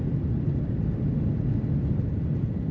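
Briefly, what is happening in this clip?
Jet engine and airframe noise of a Boeing 737-800, heard from inside the passenger cabin: its CFM56 turbofans give a steady low rumble that does not rise or fall noticeably.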